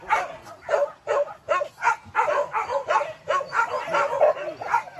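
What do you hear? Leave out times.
A pack of hunting dogs barking and yelping in rapid, overlapping bursts while hunting wild boar.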